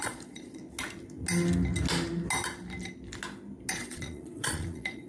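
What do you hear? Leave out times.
Spoon stirring a chunky mix of peanuts, scrambled egg and chopped onion in a glass bowl.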